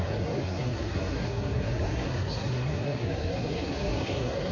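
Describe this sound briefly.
Double-stack intermodal well cars of a CSX freight train rolling past, a steady loud rumble and clatter of steel wheels on rail with thin, wavering high wheel squeals over it.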